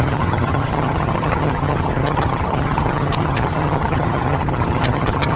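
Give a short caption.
Steady low rumble of a car's cabin while driving, with scattered sharp ticks over it.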